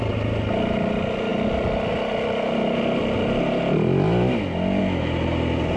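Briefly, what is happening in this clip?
Yamaha 450 dirt bike's single-cylinder engine running under way.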